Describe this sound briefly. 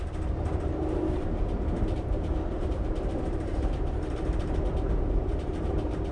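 Steady running noise inside a moving Amtrak passenger train: a low rumble from the wheels on the rails under a steady hum.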